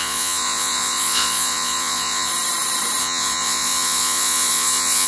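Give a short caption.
Abrasive wheel of a grinding machine grinding the outside of a cylinder liner under coolant: a steady whine of several held tones.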